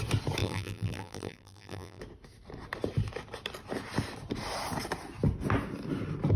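Cardboard packaging of a smartwatch box being handled: the card sleeve scrapes as it slides off the inner box, with scattered clicks and taps of card, and two sharper knocks near the end.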